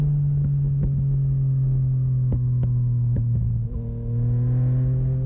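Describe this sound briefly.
Yamaha Tracer 900 GT's three-cylinder engine, freshly retuned with Woolich on a dyno, heard through its Akrapovic exhaust while riding.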